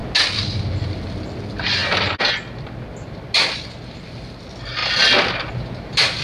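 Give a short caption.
Gravel being shovelled: a rattling scrape of stones.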